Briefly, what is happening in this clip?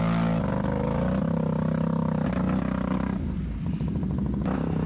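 ATV engine revving hard as the quad churns through deep mud.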